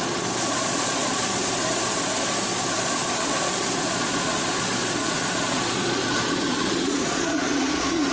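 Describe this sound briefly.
A large edge belt sander runs steadily while the sharp ends of the frets on a canjo neck are chamfered against the belt.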